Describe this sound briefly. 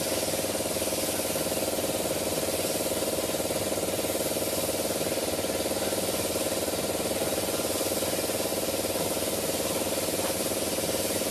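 An engine idling steadily, with an even, unchanging hum.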